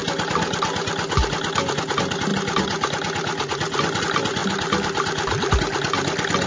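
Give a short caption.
Small motor of a miniature model machine running steadily.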